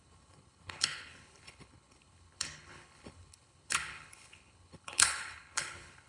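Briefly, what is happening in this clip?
Clear slime being worked by hand with crumbled green makeup.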